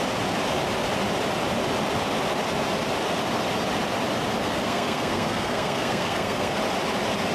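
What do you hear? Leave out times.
Surf breaking and washing on a beach, a steady rushing noise.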